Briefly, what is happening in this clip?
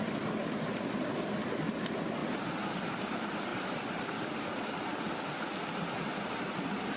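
Rushing jungle stream: water pouring over and between rocks in a steady rush, its tone shifting abruptly a few times.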